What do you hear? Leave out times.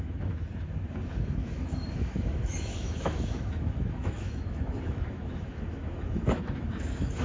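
Train running slowly along the track: a steady low rumble with a few sharp knocks from the wheels passing over the rails.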